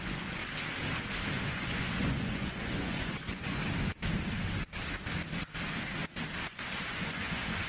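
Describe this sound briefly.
Heavy rain pouring steadily onto clay roof tiles and a waterlogged yard.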